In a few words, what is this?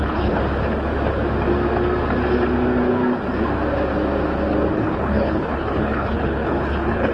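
background noise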